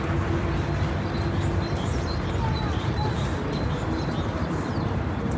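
Winter city street ambience: a steady low hum of traffic with faint footsteps crunching on snow, and a short chirp about two and a half seconds in.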